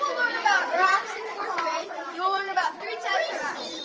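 Children's voices throughout, with no other sound standing out.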